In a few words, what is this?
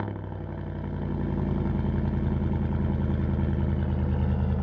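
truck engine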